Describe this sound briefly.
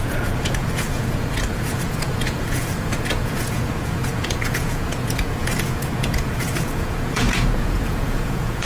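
Romance Angels oracle cards being shuffled by hand.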